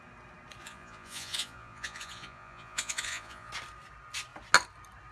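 Light clicks and knocks of a spray can and small parts being handled on a metal work table, with a few short hissy puffs. The loudest sound is one sharp knock near the end.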